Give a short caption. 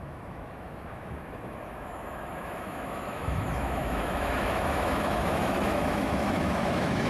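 A 15-car London Northwestern Railway Class 730 electric multiple unit (three Aventra units coupled) passing through a station without stopping.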